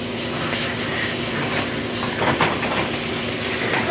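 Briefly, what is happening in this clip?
Sausage pieces sizzling in a frying pan.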